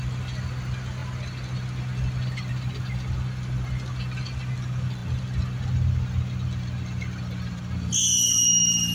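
Matatu minibus heard from inside the cabin, its engine and road noise droning steadily. About eight seconds in, a loud, high, steady squeal starts and runs on for about a second and a half.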